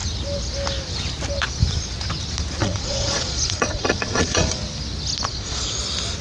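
Steel wheel brace clicking and knocking on the wheel nuts of a steel car wheel as they are tightened by hand. Scattered clicks, with one sharper knock about four and a half seconds in.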